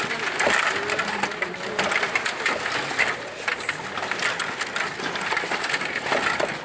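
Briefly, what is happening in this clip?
Stiga table hockey game in play: a constant, irregular clatter of clicks and knocks as the control rods are pushed, pulled and spun and the plastic players hit the puck and each other.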